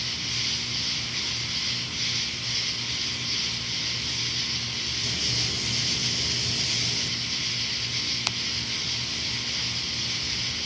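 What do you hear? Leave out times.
A steady high-pitched chorus of night insects.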